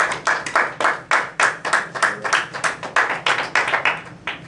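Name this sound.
applause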